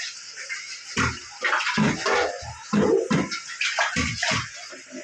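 Water running from a kitchen tap to fetch more water for the pot, with a steady hiss and about a dozen irregular louder sounds over it.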